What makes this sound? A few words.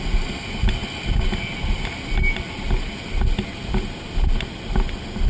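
footsteps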